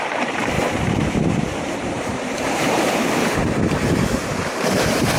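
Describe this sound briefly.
Sea surf breaking and washing up a pebble beach and around boulders, with wind buffeting the microphone.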